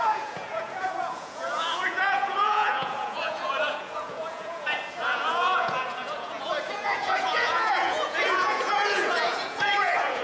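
Several indistinct voices of players and onlookers talking and calling out at once. A single sharp knock comes near the end.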